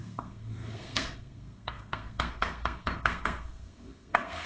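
Chalk writing on a chalkboard: a scratchy stroke about half a second in, then a quick run of about eight short taps as hatch marks are dashed along a mirror arc, then a longer scraping stroke near the end.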